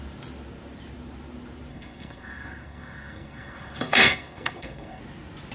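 Mostly quiet workbench with a few faint clicks as multimeter test probes are touched to the legs of a removed power transistor, and one short, loud, sharp sound a little past the middle.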